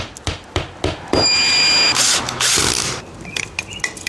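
Hand-tool work on a plastic security-camera mount: a quick run of sharp clicks and knocks, a brief high squeak, then two rasping scrapes of a screwdriver driving a screw into the mount on a stucco ceiling.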